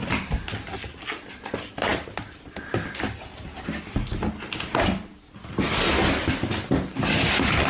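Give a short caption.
Handling noise from cardboard shoe boxes and wrapping paper.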